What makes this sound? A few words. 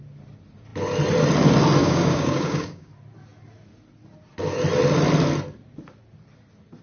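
sewing machine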